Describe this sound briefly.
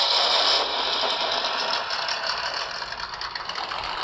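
A 1/18-scale RC crawler running: its motor and gearbox whir with a dense rattle. The sound starts abruptly.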